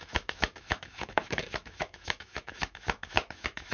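Tarot deck being shuffled by hand: cards slapping and flicking against each other in quick, irregular clicks, several a second.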